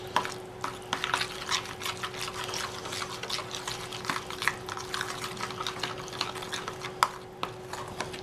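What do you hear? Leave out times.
A fork stirring thick mayonnaise-based tartar sauce in a plastic container.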